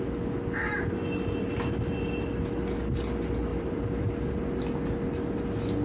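Fingers mixing rice and vegetable curry on a steel plate, with soft clicks and squishes, over a steady background hum. A bird calls once about half a second in.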